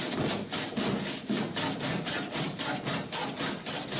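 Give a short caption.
Metal bench plane shaving the face of an oak board by hand: quick, short scraping strokes one after another.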